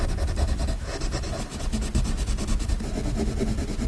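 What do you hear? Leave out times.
Colored pencil scratching on drawing paper.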